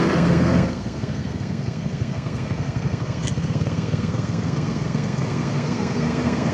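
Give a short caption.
Heavy diesel truck engines running.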